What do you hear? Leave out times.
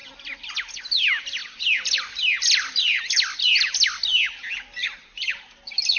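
Baya weaver chattering.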